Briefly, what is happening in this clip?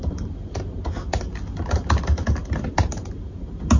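Typing on a 2018 MacBook Air keyboard.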